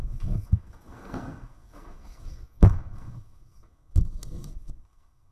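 A few thuds and knocks from someone moving about and handling things in a small room, with scuffling between them; one sharp knock about three seconds in is the loudest, and the sounds die away in the last second or so.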